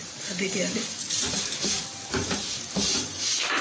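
Wooden spatula scraping and stirring a thick coconut mixture in a non-stick frying pan in a series of short strokes, as sugar is added to it.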